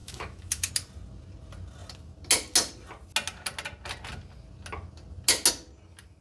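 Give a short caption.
Torque wrench tightening the wheel hub assembly bolts: light ratchet clicks, with a few much louder sharp clicks as the wrench breaks over at its 140 ft-lb setting.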